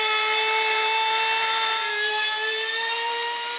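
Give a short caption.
Trim router fitted with a small bead molding bit, running a steady high whine as it cuts a bead along the bottom edge of a solid cherry apron. The pitch sags slightly a couple of times as the bit takes the cut.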